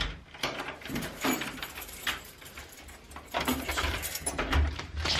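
A bunch of keys jangling and clicking against a door lock as the door is unlocked, with irregular rattles and knocks of the lock and handle.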